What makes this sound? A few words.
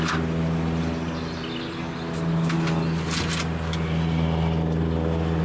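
engine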